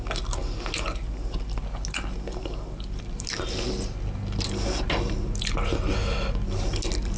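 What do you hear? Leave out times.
A person chewing and biting chicken curry and rice close to the microphone, with frequent irregular wet mouth clicks over a steady low hum.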